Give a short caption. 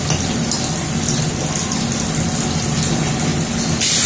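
Bajaj tabletop wet grinder running steadily, its stone rollers churning soaked rice and urad dal into thick batter in the steel drum: a steady motor hum with a wet churning sound.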